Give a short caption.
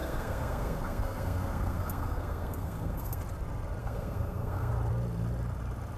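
Yamaha XTZ 250 single-cylinder four-stroke engine running under the rider, its note rising and dropping several times as the bike accelerates and slows in city traffic.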